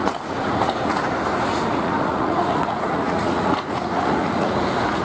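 Ice hockey game sound: skates scraping and carving on the ice under a steady arena noise, with a few sharp clacks of sticks on the puck.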